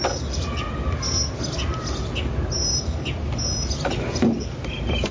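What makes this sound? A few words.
electric starter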